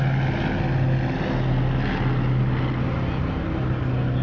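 Lockheed Constellation's four radial piston engines droning steadily as the airliner flies low overhead with its gear down.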